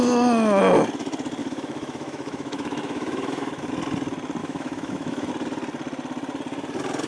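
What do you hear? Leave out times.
KTM 350 EXC-F's single-cylinder four-stroke engine running steadily at a moderate pace.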